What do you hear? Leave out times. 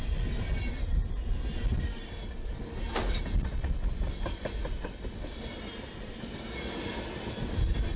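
Tank cars of a unit oil train rolling past, with a continuous rumble and rattle of wheels and trucks, a thin high wheel squeal, and occasional sharp clacks.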